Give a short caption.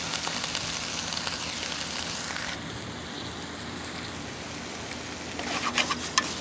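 Sliced onions, peppers and tomatoes sizzling steadily in a nonstick skillet over a propane grill on high flame.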